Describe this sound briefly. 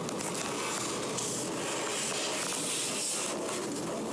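Automatic tunnel car wash heard from inside the car.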